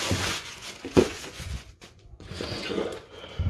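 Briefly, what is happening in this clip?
Paper and plastic packaging rustling and crinkling as it is handled in a cardboard box.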